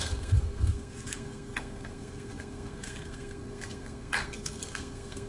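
Small clear plastic putty tins being handled and opened: light plastic clicks and crinkles, with a cluster of knocks and rustles at the start and one sharp click later on.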